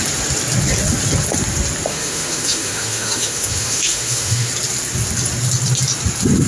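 Rain falling on a roof: a steady hiss with many scattered drop ticks. A short low rumble comes near the end.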